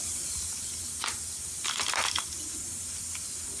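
Bath bomb fizzing in a tub of water, a steady faint hiss, with brief sharp splashes and clicks as a hand moves the plastic toy capsule in the water, once about a second in and several more around two seconds in.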